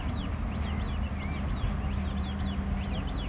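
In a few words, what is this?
coot chick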